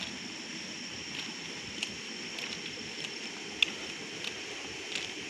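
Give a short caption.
Night insects trilling steadily at a high pitch.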